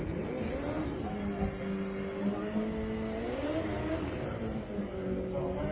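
Drag-racing cars accelerating hard down the quarter-mile strip, their engine notes climbing in pitch and dropping back at each upshift.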